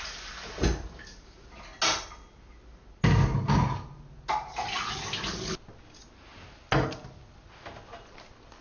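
Dishes and utensils knocking and clattering at a kitchen sink, with sharp knocks every second or so. Water from the tap runs for about a second just past the middle.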